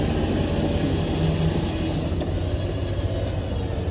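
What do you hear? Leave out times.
Badland 9,000 lb electric winch running, pulling its cable taut under load to drag down a structure.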